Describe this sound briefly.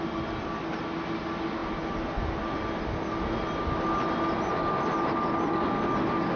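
Boeing 777-200ER's twin jet engines at takeoff thrust: a steady rumble with a constant low hum during the takeoff roll.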